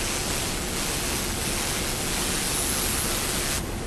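Circular saw crosscutting the end of an oak bar top, mixed low and heard as a steady hiss of cutting noise without a clear motor whine. The sound changes abruptly just before the end.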